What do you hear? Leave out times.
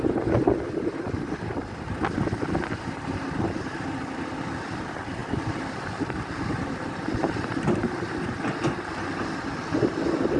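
Caterpillar 336 hydraulic excavator's diesel engine running under load as it digs and loads a dump truck, its pitch rising and falling slightly, with a few sharp knocks.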